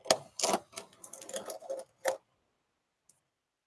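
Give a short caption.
Scattered clicks and knocks of a metal ruler being set down and shifted on veneer over a cutting mat.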